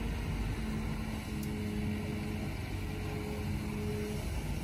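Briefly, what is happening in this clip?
Diesel engine of a Kobelco SK200 hydraulic excavator running under load while digging mud.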